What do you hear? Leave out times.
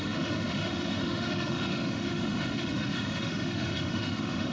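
Claas Arion tractor's diesel engine running steadily under load as it pulls a Claas Quadrant 2200 large square baler, mixed with the baler's working machinery.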